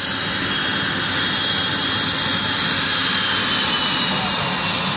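F/A-18 Hornet's twin jet engines running at taxi power: a steady rush of noise with a high-pitched whine over it, growing slightly as the jet comes closer.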